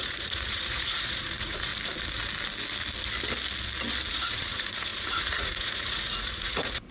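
Spaghetti and sausage pieces sizzling in a frying pan as they are lifted and tossed with a fork, with a few sharp clicks of the fork against the pan. The sizzling cuts off suddenly near the end.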